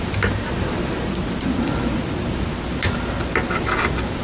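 A handful of small, sharp metallic clicks from fine tweezers tapping and catching against an opened iPhone's frame and battery while the battery's adhesive pull tabs are worked. The clicks are scattered and irregular, with the loudest about two and a half seconds in.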